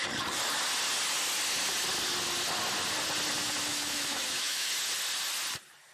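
Paraffin-wax and gaseous-oxygen hybrid rocket engine firing on a static test stand: a loud, steady rushing hiss that starts suddenly, burns for about five and a half seconds and cuts off abruptly. A much fainter hiss follows near the end.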